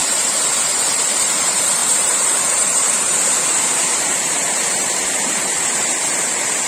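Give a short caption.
Small mountain-river waterfall pouring over stepped rock ledges into a pool: a steady rush of falling water.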